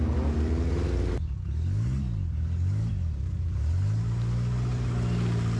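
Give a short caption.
Off-road buggy engines revving as the buggies drive through deep mud.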